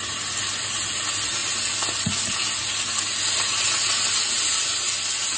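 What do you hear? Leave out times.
Sliced raw beef hitting hot oil in a frying pan.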